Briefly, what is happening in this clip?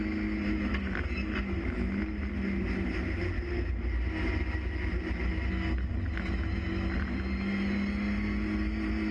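Renault Clio Cup race car's engine heard from inside the stripped-out cabin at racing speed. It holds high revs, its pitch climbing and dropping several times through gear changes and braking, over a heavy low rumble.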